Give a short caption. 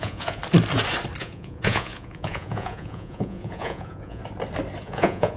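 Cardboard trading-card blaster box being opened and handled.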